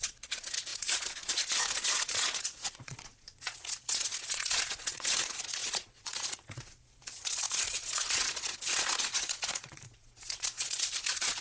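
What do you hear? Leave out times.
Trading-card pack wrappers being torn open and crumpled by gloved hands, a continuous crinkling in irregular bursts with brief pauses.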